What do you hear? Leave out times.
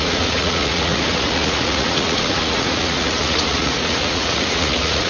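Heavy tropical rain falling steadily on the sea and on the boat, an even hiss dotted with faint drop ticks.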